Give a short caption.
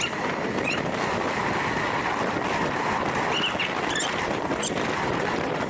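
Wind buffeting the microphone of an electric scooter riding along a road.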